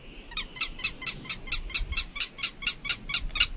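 An animal calling in a rapid, even series of short notes, about six a second, starting just under half a second in, over a faint low rumble.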